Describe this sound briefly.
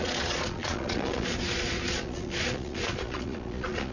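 Plastic record sleeves and the shrink-wrap on a vinyl LP jacket being handled: irregular crinkling and rustling, over a steady low hum.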